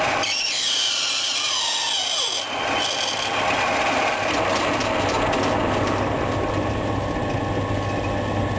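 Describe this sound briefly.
Ward 1A capstan lathe (circa 1945) running steadily while M5 screws are turned on it: a constant hum with several steady tones.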